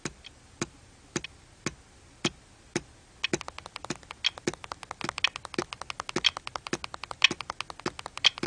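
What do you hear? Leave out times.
Rhythmic tapping of a foot and a pencil in a classroom.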